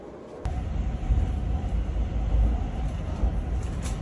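Low, steady rumble of a moving vehicle heard from a seat inside it, cutting in suddenly about half a second in.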